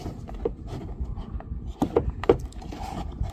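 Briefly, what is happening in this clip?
Scattered clicks and taps of a car's charge port door being handled and fitted by hand.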